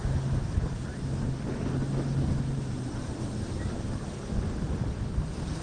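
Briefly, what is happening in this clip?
Strong wind buffeting the microphone over the wash of choppy surf.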